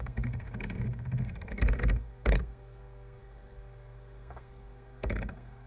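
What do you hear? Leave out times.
Steady electrical hum with several faint steady tones.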